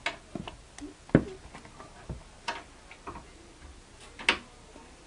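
Irregular light clicks and knocks of a cardboard feeder-mouse box being bitten and pulled about by a California king snake, its coils shifting in dry aspen bedding; the sharpest knock comes about a second in.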